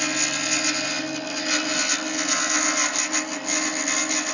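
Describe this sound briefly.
Wood lathe running with a steady motor hum while a hand-held turning tool cuts a wooden pen blank on a mandrel, giving an on-and-off scraping as shavings fly off.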